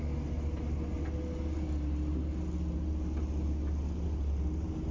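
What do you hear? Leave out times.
Diesel engine of a Kobelco SK200 hydraulic excavator running steadily with a deep hum as it works.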